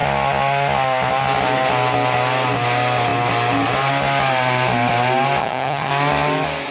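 McCulloch two-stroke chainsaw running at full throttle as it cuts through a log, its engine note wavering under load.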